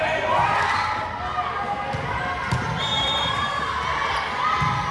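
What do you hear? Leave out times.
Volleyball rally: the ball struck in sharp thuds off arms and hands, under steady shouting and cheering from girls' voices and the crowd.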